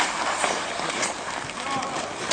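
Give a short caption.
Ice hockey in play: skates scraping and carving on the ice, with scattered sharp clacks of sticks and puck, and players' voices calling out.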